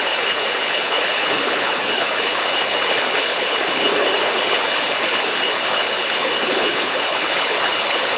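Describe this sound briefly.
A creek running, a steady rush of flowing water.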